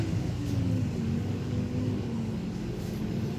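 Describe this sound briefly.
City bus engine heard from inside the cabin.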